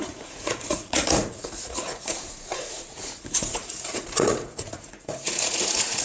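A cardboard shipping box being opened by hand: its flaps pulled apart and bent back with a few sharp rips and knocks, the loudest about four seconds in. Near the end, the crinkle of the plastic mailer bag inside.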